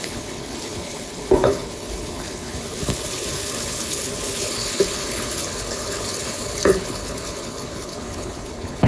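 Sliced onions sizzling steadily in a nonstick pot, with water added so they don't burn. A few sharp knocks against the pot punctuate the hiss, the loudest near the end.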